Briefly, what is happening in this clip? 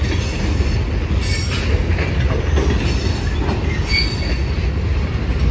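Freight train of boxcars rolling past on the rails: a steady rumble of steel wheels on track.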